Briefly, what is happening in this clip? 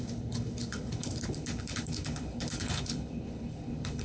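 Typing on a slim wireless tablet keyboard: quick runs of light key clicks.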